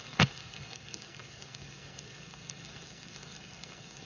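One sharp crack about half a second in as a Scandi-ground stick tang carving knife is driven hard through a green stick in a power cut. Faint scattered ticks continue behind it.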